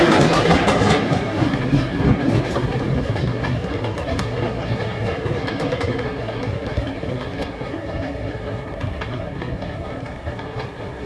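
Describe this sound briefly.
BR Class 33 'Crompton' diesel locomotive, with its Sulzer eight-cylinder engine, passing with its train.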